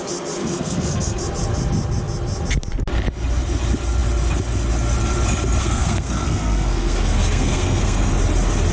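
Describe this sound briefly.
A regional passenger train running past on the station tracks.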